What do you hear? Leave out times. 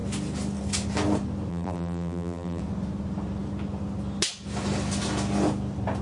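Unballasted microwave oven transformer humming steadily under high-voltage load, with irregular crackling and snapping of arcs burning across a plasma TV panel.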